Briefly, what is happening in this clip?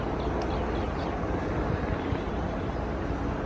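WDG-5 diesel locomotive with a freight train, approaching slowly as it slows for a temporary speed restriction, its engine a steady low rumble.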